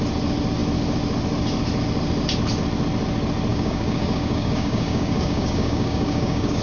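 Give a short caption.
Mercedes-Benz Citaro Facelift G articulated bus's diesel engine heard from inside the passenger cabin.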